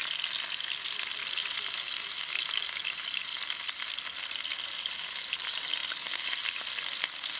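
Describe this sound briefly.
Beef steak frying in hot fat in a square frying pan, a steady sizzle with many small pops and spits; vegetables laid into the pan beside it sizzle along with it.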